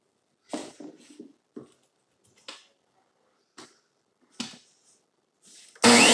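Short clicks and knocks as the trim board and miter saw are handled and lined up, then near the end the electric miter saw's motor switches on, loud and steady, for a straight cut in the trim.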